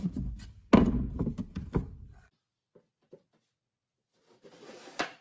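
Knocks and thunks of a back panel being pushed and tapped down into its groove in a flat-pack TV stand: one sharp knock just after the start, a louder one about half a second in, then a few lighter taps. A single sharp click near the end.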